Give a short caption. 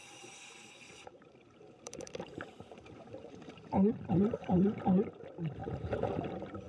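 A scuba diver breathing through a regulator underwater.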